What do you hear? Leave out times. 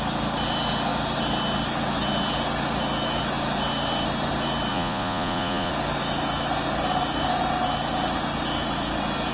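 Wood-Mizer LT40 Super portable bandsaw mill running steadily under load, its engine and band blade sawing lengthwise through a redwood cant. A faint, high, evenly pulsed beeping runs underneath.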